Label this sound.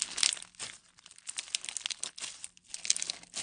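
slime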